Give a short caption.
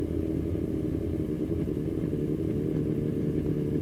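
BMW S1000XR's inline four-cylinder engine running steadily as the motorcycle cruises, a low, even engine note with little wind noise over it.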